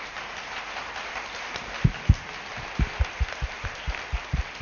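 Audience applauding. From about two seconds in, heavier, closer claps stand out as low thumps at about four a second.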